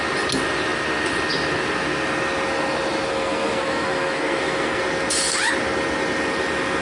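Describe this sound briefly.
Multipro MIG/MMA/TIG 160 A-SC inverter welding machine running at idle.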